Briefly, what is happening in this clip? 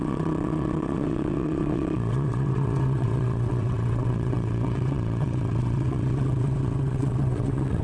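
Motorcycle engine running under way on the road.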